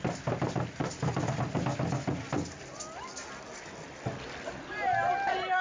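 Aztec dance drums (upright skin-headed huehuetl) beaten in a fast, steady rhythm of about five beats a second, stopping about two and a half seconds in. After that, crowd voices are faint, and a loud, wavering high voice calls out near the end.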